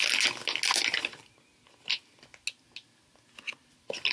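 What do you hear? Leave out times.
Three short bouts of crinkly rustling and crunching close to the microphone, from a plastic bag of sugar-coated jelly-men candy being handled and a piece eaten, with small clicks in between.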